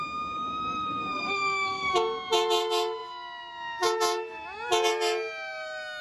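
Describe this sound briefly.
Fire apparatus leaving the station.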